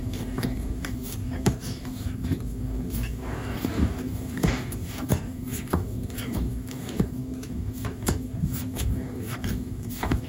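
Playing cards being dealt one by one onto a fabric couch cushion: faint, irregular soft taps and flicks, over a steady low hum.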